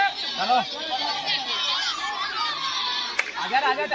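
Boys' voices calling and chattering over a kabaddi raid, with a raider's rapid, repeated chanting rising near the start and again near the end.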